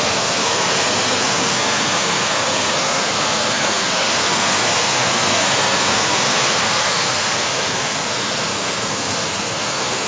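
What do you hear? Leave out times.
Ocean surf breaking and washing into the shallows.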